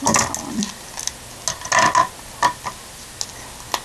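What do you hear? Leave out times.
Plastic brush pens clicking and knocking against each other as they are sorted in the hands: scattered light clicks.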